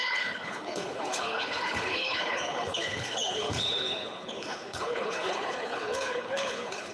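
A handball bouncing and striking the hard court floor in a series of sharp knocks, amid voices calling out, all echoing in a large sports hall.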